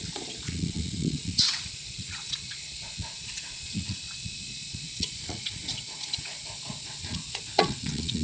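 Raw beef tripe being handled: wet squelching and slapping as pieces are scooped by hand from a plastic bowl and dropped into a pressure cooker, with a few sharp clicks of the bowl and pot, over a steady high hiss.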